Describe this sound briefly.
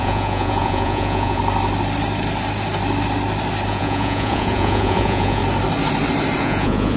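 Diesel engine of a JCB 3DX backhoe loader running steadily as its backhoe digs and loads soil into a tractor trolley.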